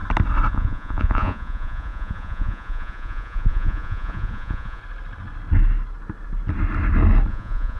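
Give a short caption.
Honda CBF150 motorcycle's single-cylinder engine running as it is ridden along a rough dirt track, its pitch rising and falling with the throttle, under a steady low wind rumble on the helmet camera. Several loud thumps from the bumps come through.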